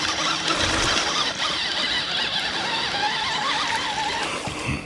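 Baitcasting reel cranked steadily to bring in a hooked small bass, a continuous whirring that fades out near the end as the fish is landed.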